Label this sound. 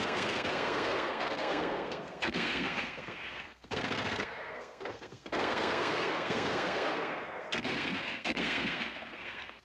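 gunfire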